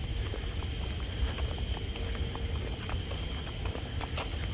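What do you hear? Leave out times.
Night insects chirring steadily in a high, finely pulsing trill. Under them runs a low rumble that swells a few times.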